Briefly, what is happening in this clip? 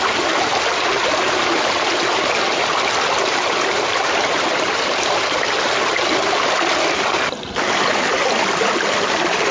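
Shallow spring-fed creek running over rocks and under ice-crusted logs, a steady rush of flowing water.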